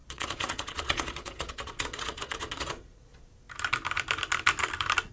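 Typing on a mechanical keyboard with Cherry MX Brown tactile switches: a rapid run of key clacks, a short pause about halfway, then another run.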